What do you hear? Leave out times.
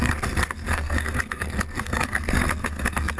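Motorized hang-glider trike's engine and propeller running steadily, with heavy wind on the microphone, during a low approach.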